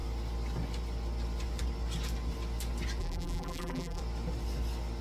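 Steady low electrical hum with a few light, irregular clicks and ticks scattered through it.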